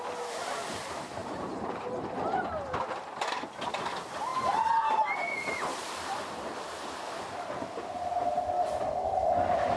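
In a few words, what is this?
roller coaster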